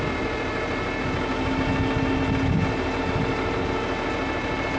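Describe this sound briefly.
Cummins NHC250 six-cylinder diesel engine of a 1967 Ford 850 grain truck running.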